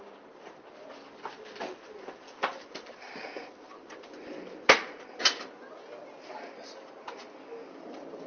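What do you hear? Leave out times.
Scattered sharp knocks and taps over faint background noise.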